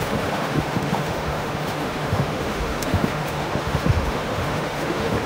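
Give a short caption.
Steady rushing of a forest creek.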